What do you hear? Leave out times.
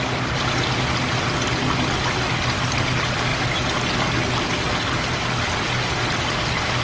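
Garden koi-pond waterfall splashing and trickling into the pond, a steady, even rush of water.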